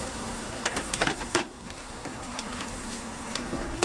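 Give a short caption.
Bungeoppang baking: batter sizzling in hot metal fish-shaped molds.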